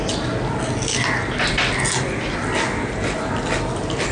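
Close-up eating sounds of rice and curry eaten by hand: soft wet clicks and smacks from mouths and fingers, with a cluster of sharper clicks between about one and two seconds in.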